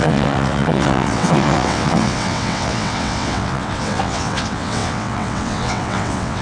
nailgun echo at Adam-Klein-Str., Nürnberg/Muggenhof